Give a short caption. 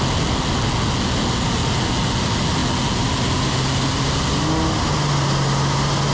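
Pitts aerobatic biplane's piston engine and propeller running at high power, a steady loud drone with rushing air over the wing.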